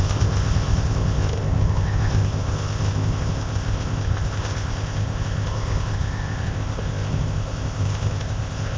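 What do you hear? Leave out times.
Steady low rumble of road traffic under the even hiss of a heavy downpour.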